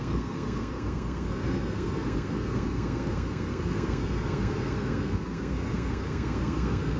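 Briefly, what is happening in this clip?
Steady, loud jet engine noise from a taxiing Boeing 747-400 freighter.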